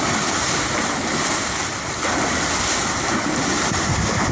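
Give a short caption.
Ship's propeller turning half out of the water.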